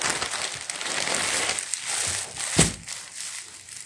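Clear plastic polybag crinkling and rustling as a folded shirt is pulled out of it, with one sharp crackle just before three seconds in, after which it goes quieter.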